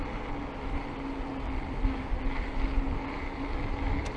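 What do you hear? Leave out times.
Electric bike's assist motor whining steadily under load on an uphill climb, its pitch drifting slightly, over low wind rumble on the microphone. A few light clicks and rattles.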